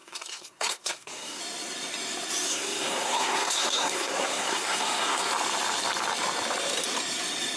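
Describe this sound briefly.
Cooking pots and utensils being handled: scattered clinks and short bursts of clattering and rustling.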